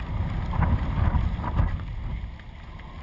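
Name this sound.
wind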